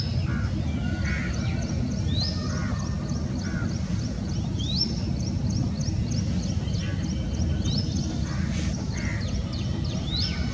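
Birds calling in the open: a short rising whistled call repeats every two to three seconds, and a rapid high ticking runs on throughout. A few harsher calls come in between, all over a steady low rumble.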